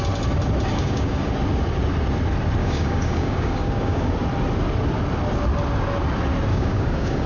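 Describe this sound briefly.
Tram running along street track, heard from on board: a steady low rumble of wheels on the rails with a faint steady whine, broken several times by short bursts of rattling.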